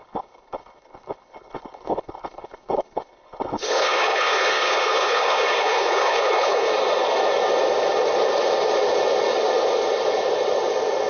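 Air hissing out of a motorcycle's rear tyre valve as the unscrewed valve core shoots out. The hiss starts suddenly and loud about three and a half seconds in and fades near the end as the tyre deflates and goes flat.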